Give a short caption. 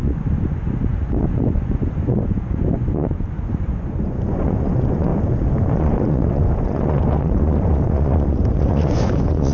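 Steady, loud wind buffeting the camera microphone.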